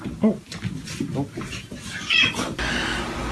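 A kitten meowing a few short times.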